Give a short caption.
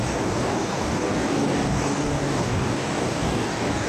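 Steady rush of river water spilling over a low weir and churning through the basins of a stepped concrete fish ladder.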